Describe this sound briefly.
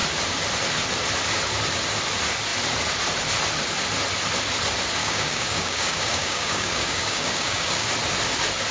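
A narrow waterfall pouring down a rock face and splashing into a shallow pool: a steady, even rush of water.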